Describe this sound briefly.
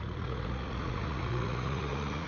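A Kubota farm tractor's diesel engine working under load, pulling a rear rotary tiller through flooded paddy mud, and growing louder as it comes closer.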